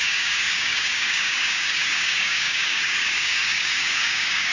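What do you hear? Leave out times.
Heavy hail mixed with rain pelting paving stones and wet pavement, a steady, dense hiss that does not let up.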